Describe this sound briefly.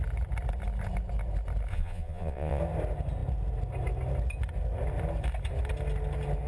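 Rally car's engine heard from inside the cabin, driven hard: the revs climb and fall back again and again through gear changes.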